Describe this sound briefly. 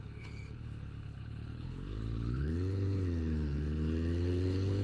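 Motorcycle engine pulling away.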